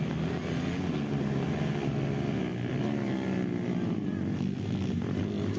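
Engines of several enduro dirt bikes running and revving together as the riders come through, their pitches wavering up and down.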